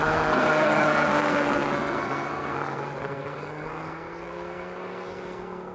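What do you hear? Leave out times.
Large-scale RC Hawker Sea Fury model's 250 cc Moki radial engine, geared down through a planetary gearbox to a huge five-blade propeller, running hard in flight.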